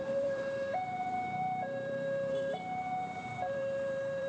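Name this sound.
crossing alarm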